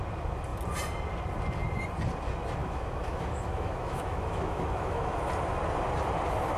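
Diesel locomotive approaching slowly with its coaches, its engine running and growing steadily louder as it nears. A brief thin high squeal sounds about a second in.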